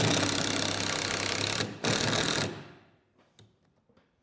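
Cordless impact driver driving screws into a wooden roof rafter: a loud clattering run of about two seconds, a brief stop, then a second, shorter burst as the screw seats, after which it stops.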